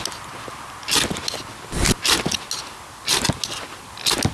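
Ferro rod scraped with a steel scraper: about half a dozen quick, rasping strokes, roughly one a second. The sparks fail to light the dry wood shavings.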